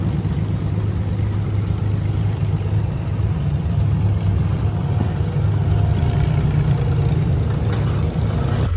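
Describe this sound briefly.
Demolition derby car engines running loudly, rising and falling as they are revved.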